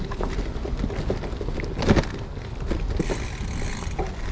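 Gravel bike rolling along a forest dirt path: a steady rumble of tyres on the ground, with the bike rattling and knocking over bumps and a louder knock about two seconds in. A brief hiss about three seconds in.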